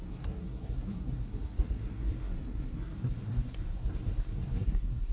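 Low, uneven rumble of a car heard from inside its cabin, with a few faint clicks.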